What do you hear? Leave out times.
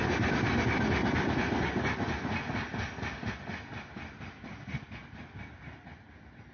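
Freight train wagon wheels clattering over the rail joints as the last open-top gondola cars roll past, in a steady rhythmic clickety-clack.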